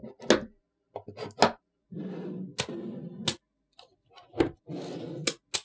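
Small neodymium magnetic balls clicking sharply as they snap together, about eight times, between two stretches of rattling, scraping contact among the balls.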